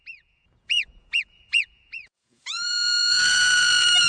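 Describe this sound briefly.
Marmot whistle calls: a run of short, clear chirps, each rising and falling.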